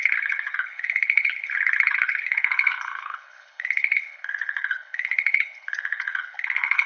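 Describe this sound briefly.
Schlegel's green tree frogs calling.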